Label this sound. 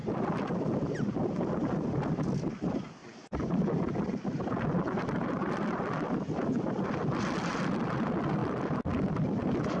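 wind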